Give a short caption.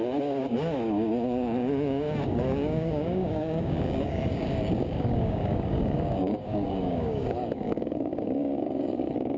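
Motocross dirt bike engine heard up close from a camera on the bike, revving up and dropping back again and again as the rider accelerates, shifts and backs off through the turns. The sound is muffled, with little above the engine's lower tones.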